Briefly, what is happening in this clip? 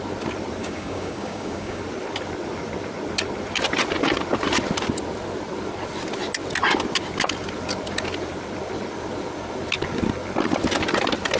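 Small metal connector parts and the antenna body being handled on a desktop: scattered light clicks, taps and small scrapes, coming in clusters with quieter stretches between.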